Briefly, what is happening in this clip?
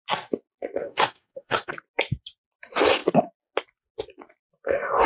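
Close-miked eating of spicy black bean ramen noodles: many quick wet chews and crunches, with a few longer slurps of noodles.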